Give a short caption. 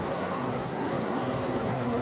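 A pack of Rotax Micro Max cadet karts' 125cc two-stroke engines racing past, several engine notes overlapping and rising and falling in pitch.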